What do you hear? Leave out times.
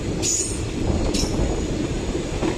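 A passenger train running along the track, heard from aboard a coach: a steady rumble with the wheels clicking and squealing over the rails.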